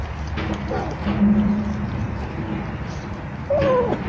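Cats eating wet food from a plate, with faint chewing clicks, a low drawn-out call about one and a half seconds in, and a short falling meow near the end.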